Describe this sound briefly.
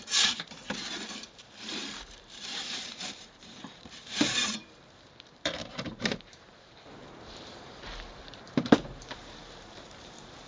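Metal pizza peel scraping and knocking against the stone floor and steel mouth of an Ooni pizza oven as a pizza is turned and lifted out. The sound comes as a series of separate scrapes and clinks.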